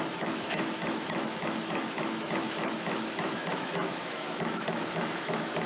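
Trumpf Trumatic 2020R CNC turret punch hitting sheet metal: a rapid, even series of sharp punch strokes, about five a second. A low machine hum runs underneath and fades out about halfway through.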